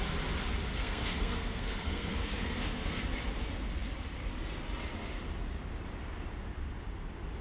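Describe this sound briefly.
Boeing 787-9's Rolls-Royce Trent 1000 turbofans on final approach, passing low overhead with gear down: a steady jet rumble with whining tones that slide down in pitch as the plane draws near.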